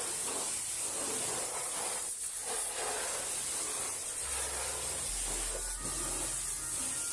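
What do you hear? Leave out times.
High-pressure washer jet spraying a truck's wheel and tyre: a steady spray of water with spatter as it strikes the rim and lug nuts.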